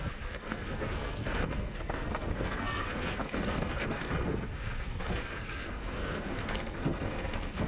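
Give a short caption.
Wind buffeting the action-camera microphone while the Deviate Claymore mountain bike's tyres run over dirt and rock, with constant rattles and knocks from the bike on the rough descent.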